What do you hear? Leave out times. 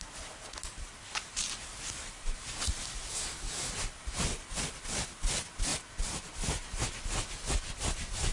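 Fingernails scratching and rubbing the fur of a yellow plush toy close to the microphone, in quick strokes.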